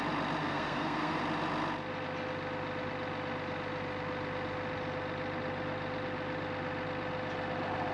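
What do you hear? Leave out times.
Heavy diesel truck engines running steadily with a low, even hum.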